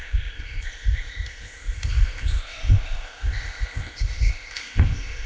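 Badminton players' footfalls thudding irregularly on a wooden sports-hall floor, with faint shoe squeaks and one loud, sharp smack about five seconds in.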